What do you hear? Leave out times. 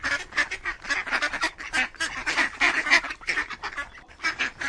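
A flock of domestic ducks quacking in rapid, overlapping calls.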